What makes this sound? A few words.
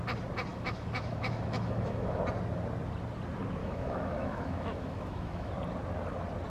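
goose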